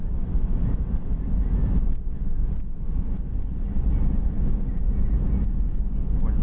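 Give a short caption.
Steady low rumble of a car's engine and tyres on the road, heard from inside the cabin while driving at highway speed.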